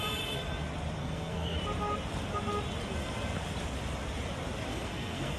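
Steady roadside traffic noise from passing cars, with a vehicle horn sounding briefly at the start.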